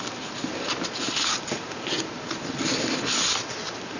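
Cardstock pages and paper tags of a handmade mini album being handled and turned, with small taps and two short papery swishes: one about one and a half seconds in, and a louder one near the end.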